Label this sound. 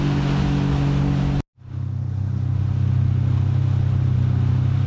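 boat engine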